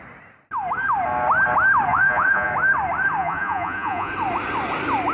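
Police car siren in a fast yelp, sweeping up and down about two and a half times a second over traffic noise. It starts suddenly about a second in and cuts off near the end.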